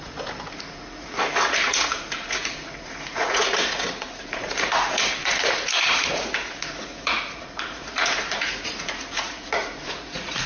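Plastic tray pack of sliced salami being handled and its plastic film lid peeled back: crinkling and crackling in irregular bursts, loudest around the middle.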